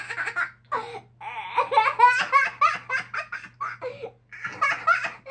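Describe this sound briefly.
A young boy laughing hard, in repeated high-pitched bursts with short breaks for breath.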